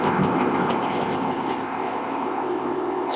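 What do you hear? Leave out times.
Class 8 tram passing close by and pulling away along the track, its running noise slowly fading.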